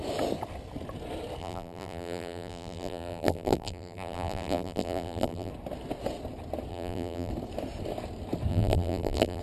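Mountain bike rolling slowly over loose rock and dirt: tyres crunching and scraping on the gravel, with scattered sharp clacks of rock and bike parts rattling, and a stronger low rumble near the end.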